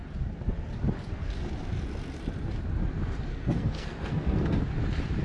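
Street ambience: a steady low rumble of vehicle traffic with wind on the microphone, and a few short knocks scattered through it.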